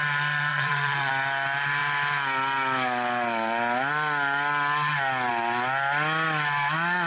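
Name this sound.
chainsaw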